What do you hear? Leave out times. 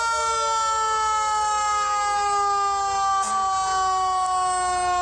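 A fire engine's mechanical siren coasting down in one long, slowly falling wail. Truck engines rumble low beneath it.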